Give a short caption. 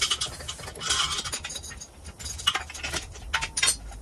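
Metal hardware clinking and rattling in irregular bunches, like chain and clamp parts being handled.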